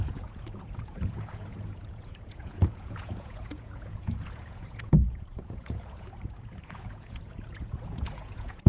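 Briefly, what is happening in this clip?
Paddling a plastic kayak on calm water: irregular paddle strokes splashing, with short knocks carried through the hull, a few of them louder, over a low steady rumble.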